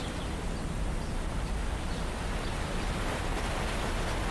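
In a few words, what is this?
sea surf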